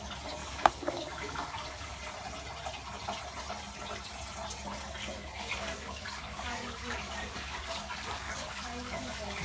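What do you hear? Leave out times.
A metal spoon scooping wet boiled beans and their cooking water out of a steel pot and dropping them into a steel bowl: wet sloshing and small clatters.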